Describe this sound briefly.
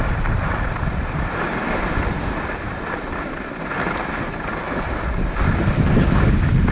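Wind rushing over the microphone of a snowboarder riding downhill, mixed with the snowboard's edges scraping over chopped-up, packed snow.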